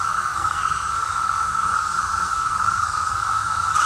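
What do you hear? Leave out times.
Steady, even drone of summer insects in the woods.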